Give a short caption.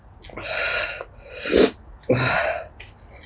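About seven short, breathy bursts from a person's nose and mouth: nose blowing into a tissue, sniffing and sneezing, from a nose running after eating Carolina Reaper chillies.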